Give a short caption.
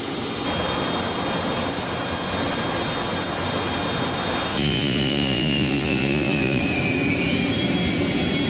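Steady jet aircraft engine noise, cut together from several shots.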